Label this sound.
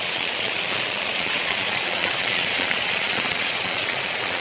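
stream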